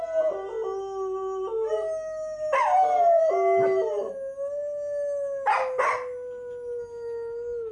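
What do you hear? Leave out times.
Black German Shepherd howling in a run of long howls, each starting high and sliding down, with a woman howling along beside it so that their voices at times overlap.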